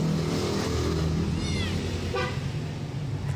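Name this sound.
kitten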